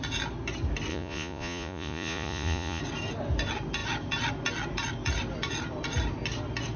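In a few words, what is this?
spatula on griddle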